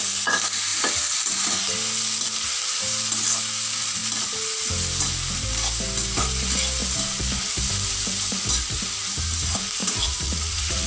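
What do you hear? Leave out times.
Sliced onions and green chillies sizzling in hot oil in a metal kadai as they are sautéed, stirred with a perforated metal spatula that clicks and scrapes against the pan now and then.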